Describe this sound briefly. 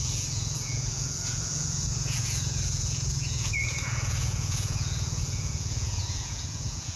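Outdoor forest ambience: a steady insect hiss and a low rumble.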